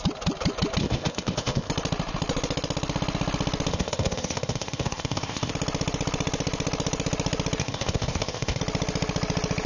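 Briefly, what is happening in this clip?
Small single-cylinder diesel pump engine being hand-cranked: slow compression beats that speed up.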